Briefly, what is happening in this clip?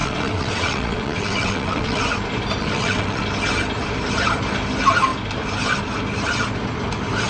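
Metal lathe running with a steel shaft spinning in the chuck while a hand file is stroked back and forth across it: repeated rasping strokes of metal filing over the lathe's steady hum. The shaft is being filed smooth and to size on the lathe.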